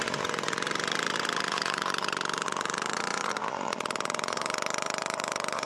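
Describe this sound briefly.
The 3W-55 single-cylinder two-stroke petrol engine of a giant-scale model Spitfire, running steadily at low throttle.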